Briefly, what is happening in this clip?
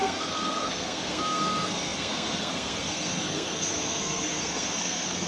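Heavy mining machines at work.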